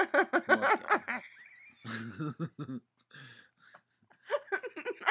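A person laughing and making wordless vocal noises in short bursts: a quick run of pulses at the start, a lower stretch about two seconds in, and more bursts near the end.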